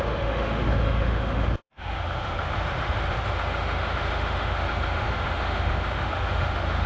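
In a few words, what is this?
tractor engine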